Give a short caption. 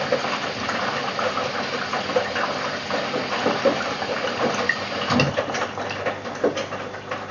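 Bosch WAQ283S1GB front-loading washing machine mid-cycle.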